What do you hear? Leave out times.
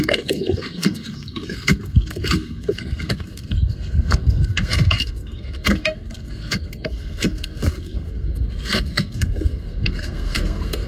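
Hoof knife paring the sole and frog of a horse's hoof: short crisp scrapes and clicks as slivers of horn are cut away.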